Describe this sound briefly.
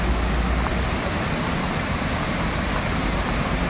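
Steady rush of flowing water, with wind rumbling on the microphone.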